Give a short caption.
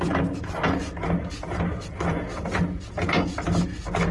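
Threaded screw-up pad on a car lift arm being unscrewed by hand.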